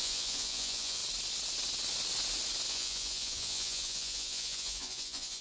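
Rattlesnake rattle: a steady, high, dry buzz that breaks into rapid separate clicks near the end before cutting off.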